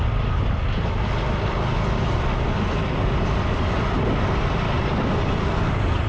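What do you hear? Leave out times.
Honda Super Cub C125's 125 cc single-cylinder four-stroke engine and exhaust running under way, with road and wind noise.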